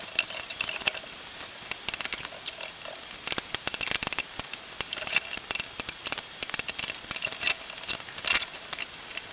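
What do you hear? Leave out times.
Hands-on work noise: dense, irregular clicks and light knocks over a steady hiss.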